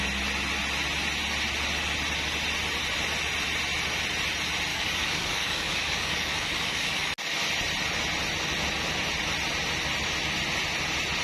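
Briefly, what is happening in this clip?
Band sawmill running steadily with a constant loud machine noise as it saws a trembesi (rain tree) log.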